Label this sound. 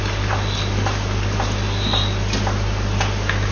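chewing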